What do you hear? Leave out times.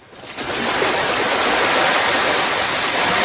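Small sea waves washing and lapping on a rocky shore.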